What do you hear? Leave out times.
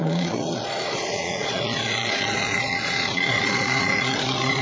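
Wood lathe running with a steady motor hum and cutting noise.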